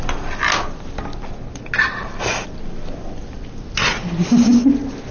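A spoon clinking and scraping against a dish as curry is mixed into rice, a few separate clicks and scrapes.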